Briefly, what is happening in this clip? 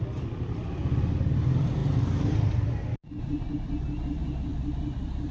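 Street traffic noise with vehicles running.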